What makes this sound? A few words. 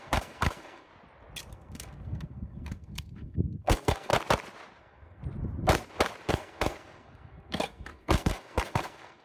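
pistol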